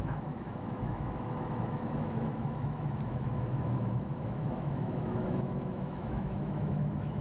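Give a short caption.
Hong Kong Light Rail Phase I car running along the track, heard from on board: a steady low rumble of wheels and running gear with an even electrical hum.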